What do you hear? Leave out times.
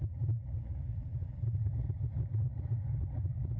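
Loud, steady rumble of wind and road vibration picked up by a handlebar-mounted GoPro on a bicycle riding over wet pavement, with a steady low hum underneath.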